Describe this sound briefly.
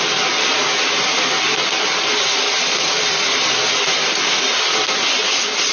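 T-bone steak sizzling in a hot cast-iron grill pan.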